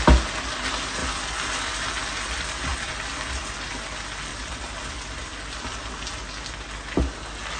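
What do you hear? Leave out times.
Food sizzling steadily in a hot pot on the stove.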